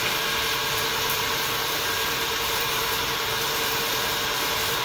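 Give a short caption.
Water spraying from a garden hose onto a buffalo's hind legs and the wet concrete floor.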